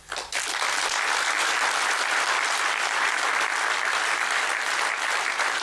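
Audience applauding: a few first claps, then full, steady applause from about half a second in.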